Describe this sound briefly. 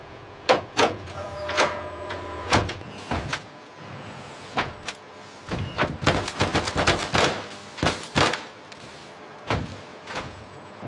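Industrial robot arms and assembly machinery clicking and clanking irregularly.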